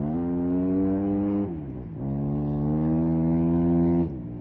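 A motor engine speeding up through the gears. Its pitch climbs and holds, drops at a gear change about two seconds in, climbs and holds again, then falls away near the end.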